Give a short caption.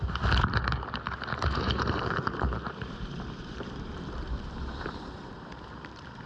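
Rough surf on a black-pebble beach, heard right at the waterline as waves wash over and around the camera.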